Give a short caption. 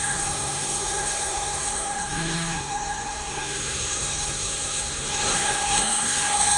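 Blade 180 CFX micro RC helicopter with Lynx main and tail rotor blades in flight, giving a steady high whine from its electric motor and rotors.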